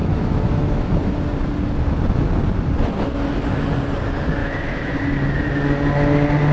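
Motorcycle riding through a road tunnel: a steady rush of wind and road noise, with the engine's note coming through more clearly about four and a half seconds in.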